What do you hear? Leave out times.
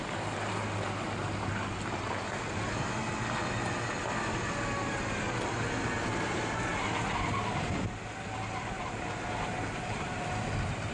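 Tractor engine running under load while it powers a hydraulic tipping trailer, with the engine note rising and falling a few times as sugar beet slides out onto a heap.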